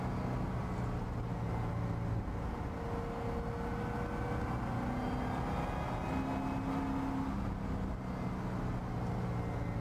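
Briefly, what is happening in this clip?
Supercharged V8 of a Callaway C16, heard from inside the cabin while driving. The engine note climbs and drops several times as the car accelerates and eases off, over steady road and wind noise.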